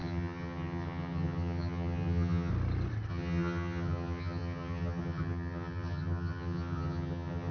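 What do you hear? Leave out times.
Four-wheeler ATV engine running under way through tall grass, its pitch stepping up and down with the throttle.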